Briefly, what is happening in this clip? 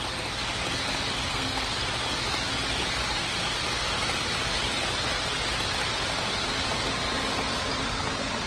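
HO scale model trains rolling past on the track: a steady hiss of small metal wheels on rails, with a faint low hum in the first part.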